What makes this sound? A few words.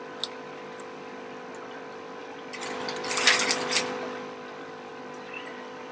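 plastic bag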